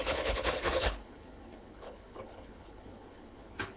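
Food being grated on a box grater: quick, even rasping strokes that stop about a second in. A single light knock comes near the end.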